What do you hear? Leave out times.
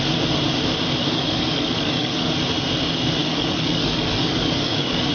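Military jet in flight heard from inside the cockpit: steady engine and airflow noise with a constant high whine.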